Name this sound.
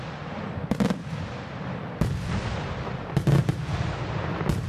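fireworks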